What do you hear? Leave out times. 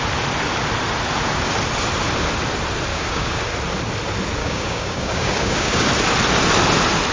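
Ocean surf: waves breaking and washing up.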